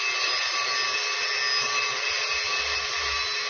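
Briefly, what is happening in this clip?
Angle grinder cutting into a steel yard tractor wheel rim along the weld, running steadily with a motor whine.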